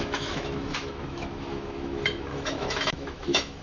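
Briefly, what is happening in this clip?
Serving spoons and forks clinking and scraping against aluminium foil trays and ceramic plates as food is dished out, in irregular clinks, over a faint steady hum.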